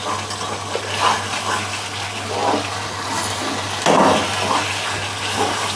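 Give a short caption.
Thick almond halwa sizzling gently in ghee in a non-stick pan as it is stirred with a spatula.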